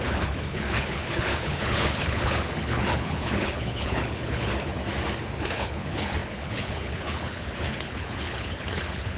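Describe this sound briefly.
Loaded covered hopper cars of a freight train rolling past: a steady rumble of steel wheels on rail, with rapid clickety-clack as the wheelsets pass over the rail joints.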